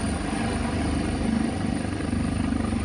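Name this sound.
helicopter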